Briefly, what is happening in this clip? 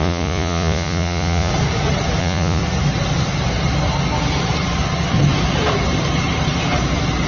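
Steady machine-like rumble and hiss of background noise.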